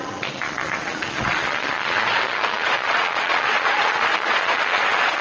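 Audience applauding: a few scattered claps at first, swelling into full, steady applause about a second in.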